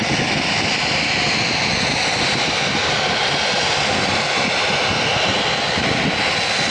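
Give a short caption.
Fokker 50's twin turboprop engines, Pratt & Whitney Canada PW100-series, running steadily while the aircraft taxis and turns to line up on the runway for takeoff. A thin, steady high whine sits over the propeller and engine noise.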